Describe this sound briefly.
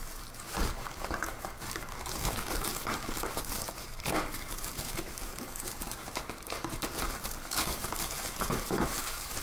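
Clear plastic wrapping crinkling and tearing in the hands as trading-card boxes are unwrapped, in irregular sharp crackles and rustles.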